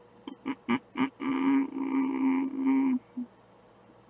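A person's voice making wordless sounds: a few short voiced sounds, then a drawn-out hum held on one pitch for under two seconds.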